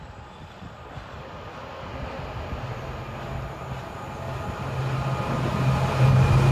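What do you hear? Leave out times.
Class 66 diesel-electric locomotive's two-stroke V12 engine hauling a container freight train, approaching and growing steadily louder.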